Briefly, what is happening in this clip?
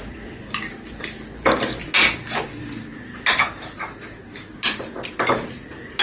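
Fork and cutlery clinking against dinner plates while fried fish is picked apart at the table: about a dozen scattered sharp clicks.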